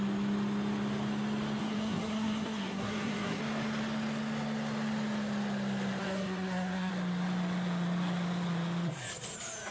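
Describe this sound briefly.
Cummins inline-six diesel of a 2012 Dodge Ram pulling truck at full throttle under the sled's load.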